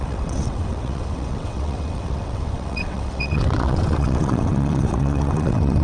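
Wind buffeting the microphone: a steady low rumble that gets louder about three seconds in as a gust picks up.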